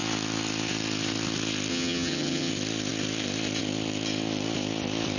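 Gas-powered walk-behind lawn edger's small engine running steadily under load, its pitch wavering slightly, as the blade cuts a narrow trench through lawn turf.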